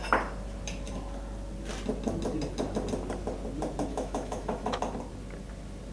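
A metal spoon clinking and scraping against a bowl as cake batter is mixed, in a quick, uneven run of taps from about one and a half seconds in.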